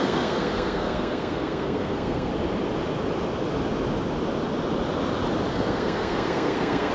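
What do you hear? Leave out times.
Ocean surf breaking and washing around the shallows in a steady rush, with wind buffeting the microphone.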